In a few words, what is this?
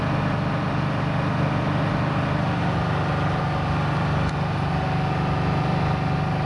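truck engine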